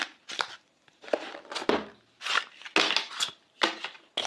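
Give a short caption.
Tablet packaging being handled and unwrapped: a run of short crinkles, tears and taps from paper and plastic wrappings.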